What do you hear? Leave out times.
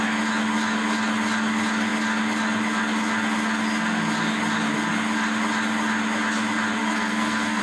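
A steady low hum, like a motor or electrical appliance running.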